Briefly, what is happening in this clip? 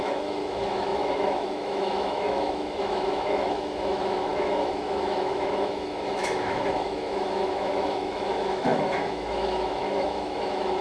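Steady hum of operating-room equipment running, several constant tones at an even level, with a couple of faint clicks of handled instruments.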